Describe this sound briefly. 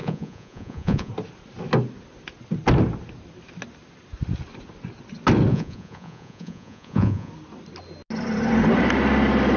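Car door knocks and thumps.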